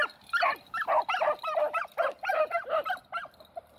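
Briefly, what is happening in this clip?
Beagles giving tongue on a rabbit's trail.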